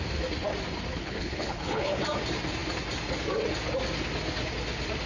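Outdoor background noise: a steady low rumble with faint, distant voices now and then.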